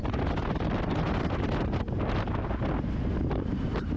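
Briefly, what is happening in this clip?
Wind rushing over the microphone of a camera mounted on a Honda motorcycle, with the bike's engine and road noise running steadily underneath at city riding speed.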